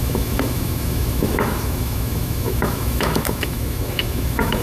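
Scattered light clicks and taps as a brass Stirling engine power cylinder is handled and its tape is pulled loose, over a steady low hum.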